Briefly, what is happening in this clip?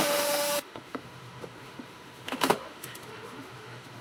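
Wood being brushed and handled on a workbench over a steady machine hum, with three bursts of scraping.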